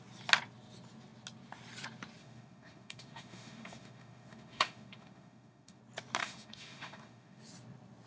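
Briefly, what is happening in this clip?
Scattered light clicks, taps and short rustles over a steady low hum.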